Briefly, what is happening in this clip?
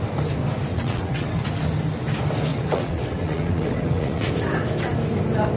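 Insects trilling steadily at one high pitch, with a low steady hum underneath and a few faint clicks.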